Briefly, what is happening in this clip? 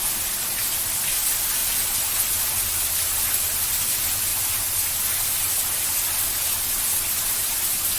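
Heavy rain falling steadily, the drops splashing onto a puddled flat surface close by.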